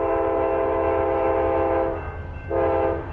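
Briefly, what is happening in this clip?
Amtrak Southwest Chief passenger train passing behind GE Genesis diesel locomotives.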